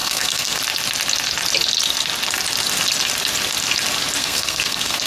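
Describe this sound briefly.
Breaded potato cakes frying in about an inch of hot oil in a cast iron skillet: a steady sizzle full of dense, fast crackling.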